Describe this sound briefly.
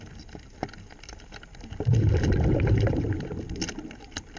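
A scuba diver breathing through a regulator underwater: a short hiss on each inhale.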